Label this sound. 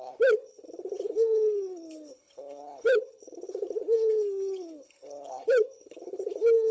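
dove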